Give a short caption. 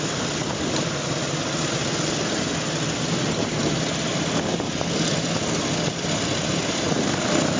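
Vintage Rudge motorcycle engine running steadily at low revs, a continuous even engine note.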